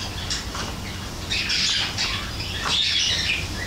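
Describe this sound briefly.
Small birds chirping in short, irregular calls throughout.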